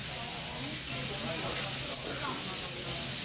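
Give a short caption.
Kobe beef steaks sizzling on a hot steel teppanyaki griddle.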